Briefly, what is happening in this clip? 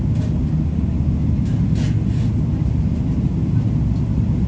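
Steady low rumble inside a jet airliner's cabin as the aircraft taxis slowly, with a few faint clicks scattered through it.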